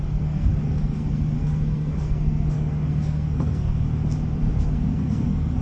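A steady low mechanical hum from running machinery, with faint gritty footsteps about twice a second on a wet site road.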